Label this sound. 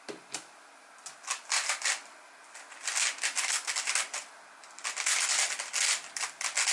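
Rubik's cube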